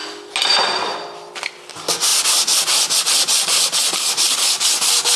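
A last hammer tap rings out on the steel fender about half a second in. From about one and a half seconds in, a hand sanding block with 80-grit paper on a hard pad is stroked quickly back and forth over the hammered steel fender, at about four strokes a second.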